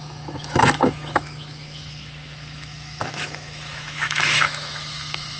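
Hard plastic body of a remote-control monster truck being lifted off its chassis: a sharp clattering knock about half a second in, two lighter knocks right after, then a few small clicks and a brief rustle.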